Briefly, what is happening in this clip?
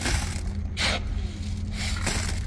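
A motor running with a steady low hum whose pitch drifts slowly.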